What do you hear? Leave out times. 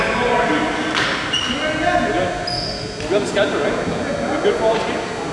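Indistinct chatter from players, echoing in a gymnasium, with scattered knocks of sticks and a ball on the hardwood floor and a few short high squeaks.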